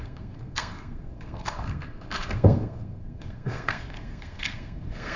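Scattered small clicks, crackles and scrapes of tableware and food being handled at a dinner table, with one louder dull thump about two seconds in.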